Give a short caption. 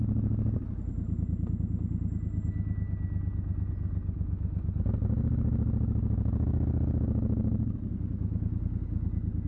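Triumph Scrambler motorcycle engine running in slow stop-and-go traffic, ticking over between four short bursts of throttle that rise and fall in pitch.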